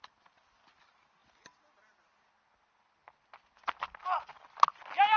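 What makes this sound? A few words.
ambience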